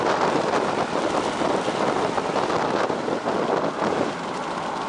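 Steady wind noise buffeting the microphone, mixed with the road noise of a moving vehicle; it eases a little about four seconds in.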